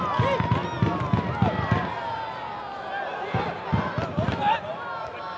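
Field sound of a football match: players' voices shouting and calling across the pitch, one long call sliding slowly down in pitch, with a few faint knocks. It all fades toward the end.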